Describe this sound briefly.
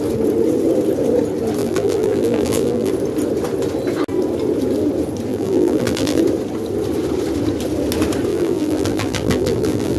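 Domestic pigeons cooing, several at once in a steady, overlapping low burble: the courtship cooing of males displaying to hens.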